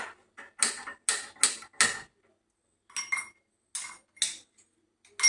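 Metal cookware clinking and knocking on a gas stove: about ten sharp clinks, some with a brief metallic ring, with a short pause in the middle.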